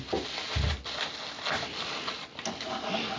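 Scissors snipping through plastic bubble wrap, the wrap crinkling and crackling irregularly as it is cut and handled.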